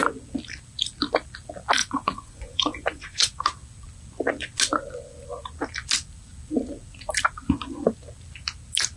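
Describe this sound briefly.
Close-miked eating of an Okdongja ice-cream bar: biting and chewing off its frozen white milk coating, heard as scattered wet clicks and small crunches.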